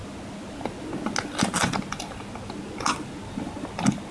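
Light clicks and taps of aluminium-cased electrolytic capacitors knocking against each other and the tabletop as they are handled and pushed into a row, the sharpest about three seconds in.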